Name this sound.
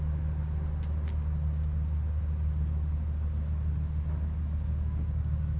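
vehicle engine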